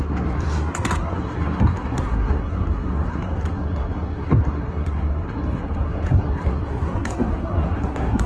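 A pet turtle moving about in a plastic tub of shallow water, making a few faint knocks and small splashes over a steady low background rumble.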